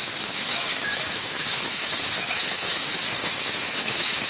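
A steady, loud, high-pitched hiss that does not change.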